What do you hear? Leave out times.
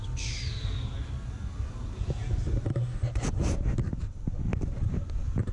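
Handling noise from a handheld action camera carried through a room.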